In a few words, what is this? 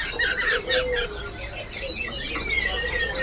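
songbird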